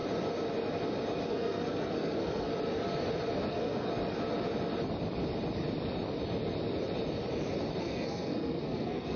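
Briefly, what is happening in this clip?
Jet aircraft engines idling: a steady roar with high, steady whining tones.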